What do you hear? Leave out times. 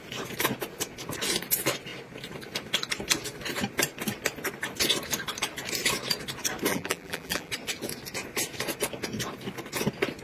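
Close-up mukbang eating sounds: a person chewing, with many small wet clicks and smacks of the mouth and utensils.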